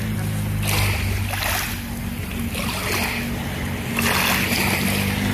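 An engine running steadily with a low hum, over small waves washing against the pebbly shore several times.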